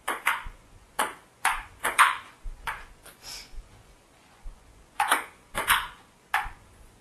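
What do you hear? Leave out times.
Table tennis ball clicking back and forth off the paddles and table in three short rallies, with brief pauses between them.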